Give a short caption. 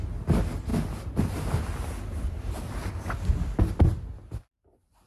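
A hand patting and pressing a pillow and futon quilt: fabric rustling over a low rumble that fades, with a few soft thumps.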